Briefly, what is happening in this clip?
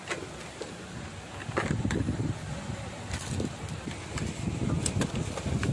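Handling noise as a half-face motorcycle helmet is turned over in the hands, with a few short, light clicks and knocks from its shell and fittings over a steady low rumble.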